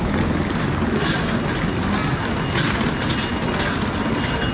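Train running with a steady low rumble, a few scattered clicks and a faint high tone over it.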